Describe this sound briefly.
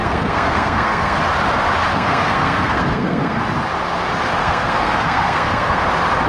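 Steady wind buffeting the microphone over a constant wash of freeway traffic.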